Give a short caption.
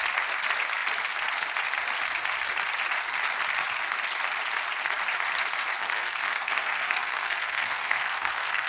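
Audience applauding at the close of a stage performance.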